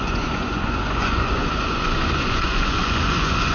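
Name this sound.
wheelchair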